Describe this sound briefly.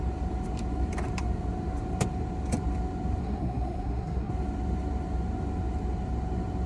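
Steady low car engine and road rumble heard from inside the cabin.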